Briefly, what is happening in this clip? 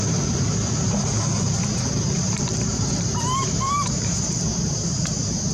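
Forest ambience with a steady high-pitched insect drone.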